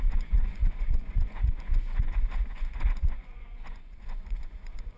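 Running footsteps on a concrete floor, carried as dull low thuds through the wearer's body into a head- or gun-mounted camera, about three a second. They stop a little after three seconds in.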